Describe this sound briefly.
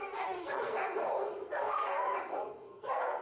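Shelter dogs barking over and over in quick volleys.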